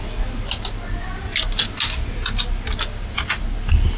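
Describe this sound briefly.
Typing on a computer keyboard.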